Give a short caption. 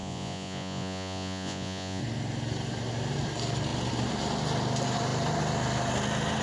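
Landmaster LM650 utility vehicle's 653 cc engine driving past on gravel.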